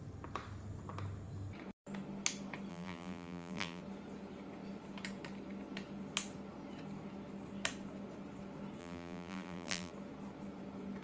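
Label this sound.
screwdriver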